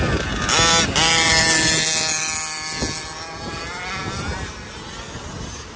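A gas two-stroke engine in a 1/5-scale RC car revving hard off the line, with two sharp surges at the start. Its steady high note then grows fainter over a few seconds as the car pulls away.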